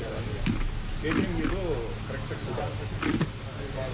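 Steady low rumble of road traffic under short snatches of indistinct voices, with a sharp click about three and a half seconds in.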